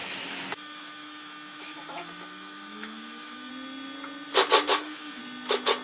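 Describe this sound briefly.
Industrial flatbed sewing machine stitching a seam in several short bursts of rapid needle strokes, its motor humming steadily in between.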